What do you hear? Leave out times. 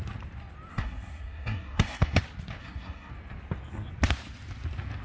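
Aerial fireworks display.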